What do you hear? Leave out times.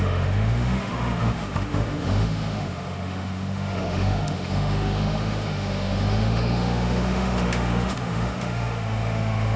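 Kubota M7040 tractor's four-cylinder diesel engine running under load while pulling a tine tillage implement through soil, its pitch rising and falling.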